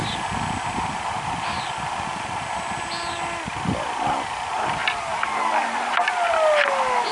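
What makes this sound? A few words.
electric ducted fan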